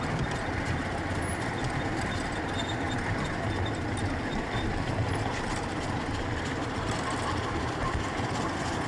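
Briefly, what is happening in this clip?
Ride-on miniature railway carriage rolling along the track, heard from on board.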